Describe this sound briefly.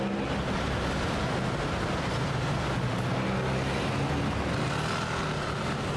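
Busy street traffic: cars, motorcycles and jeepneys running past at close range, with a steady engine hum.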